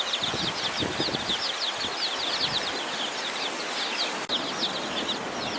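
A pen of ducklings and chicks peeping, many short high calls overlapping in a rapid chatter. The sound drops out for an instant about four and a half seconds in.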